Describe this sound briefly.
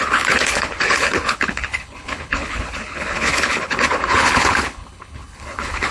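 Hexagonal white card box being handled and folded: irregular paper rustling and scraping as its flaps and tabs are bent and tucked in, with sharp clicks throughout.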